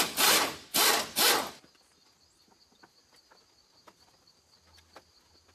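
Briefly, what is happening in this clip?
Pneumatic impact wrench rattling in short bursts as it spins out bumper mounting bolts.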